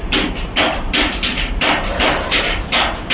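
A series of irregular sharp taps and clicks, several a second, over a steady low rumble.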